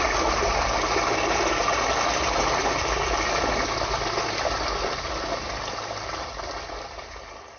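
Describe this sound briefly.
Steady rush of water from a submersible pump in a pond running just after being switched on, pumping the pond out through a PVC pipe.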